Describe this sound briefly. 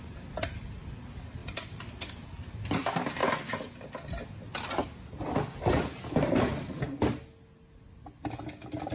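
Irregular metallic clinks and knocks of automatic transmission internals, a 4L60E's clutch drum, plates and small parts, being pulled from the aluminium case and set down on a metal bench.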